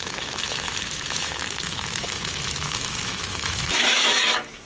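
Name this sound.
pouring water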